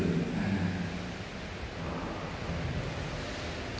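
Chanted singing trailing off in the first second, followed by a steady hiss of church room noise.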